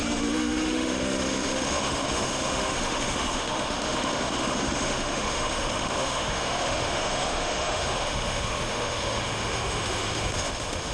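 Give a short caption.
Dirt bike engine running under load on a trail ride, its revs rising and falling with the throttle.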